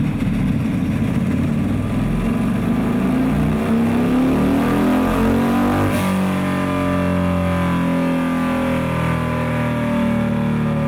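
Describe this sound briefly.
Turbocharged Harley-Davidson V-Rod's 1250 cc liquid-cooled V-twin running loud under load on a chassis dyno during a tuning run.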